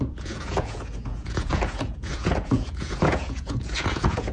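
Paper pages of a large paperback colouring book being turned by hand one after another: a quick string of rustles and flaps.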